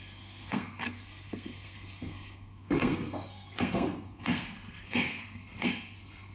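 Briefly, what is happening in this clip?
Kitchen knife slicing an avocado on a plastic cutting board, the blade knocking sharply against the board with each cut.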